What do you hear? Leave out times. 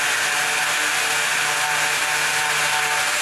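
A handheld power tool runs continuously under load.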